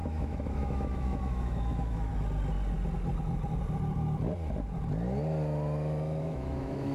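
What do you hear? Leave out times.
Motorcycle engine accelerating hard through the gears: the pitch climbs and drops back at each upshift.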